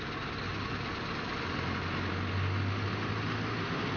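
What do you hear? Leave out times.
Scania V8 truck with an open-pipe exhaust pulling away and driving past.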